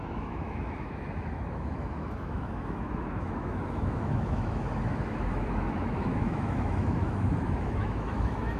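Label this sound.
traffic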